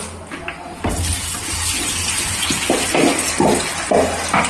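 Sliced raw potatoes and onion tipped into a pan of hot oil: a hiss of sizzling starts suddenly about a second in and holds steady, with several knocks and scrapes of slices and the bowl dropping into the pan in the second half.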